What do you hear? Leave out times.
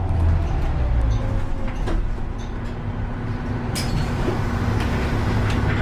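Cummins ISL-G natural-gas engine and ZF EcoLife six-speed automatic of a Nova Bus LFS, heard from inside the passenger cabin while the bus is moving. The engine note holds steady.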